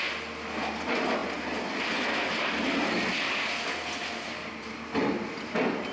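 Concrete and rubble crashing and clattering down as a Liebherr R944 demolition excavator rams a steel beam into a high-rise's walls, with a few sharper knocks near the end.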